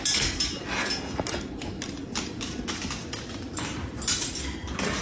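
Moluccan cockatoo's claws tapping on a hardwood floor as it walks, an irregular run of light clicks, with a louder knock near the start as it climbs down from a metal chair.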